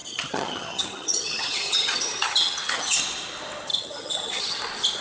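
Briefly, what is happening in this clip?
Table tennis rally.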